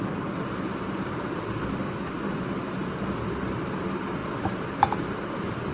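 Steady hiss and low hum of a running ceiling fan, with a short metallic clink about five seconds in as a steel tumbler is set down on the table.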